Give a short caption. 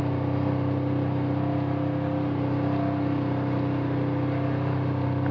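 Vehicle engine running steadily while driving on a dirt road, heard from inside the cab, with a few light clicks and rattles.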